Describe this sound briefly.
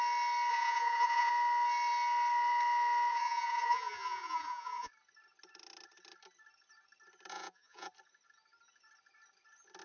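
Sliding table saw running with a steady high whine.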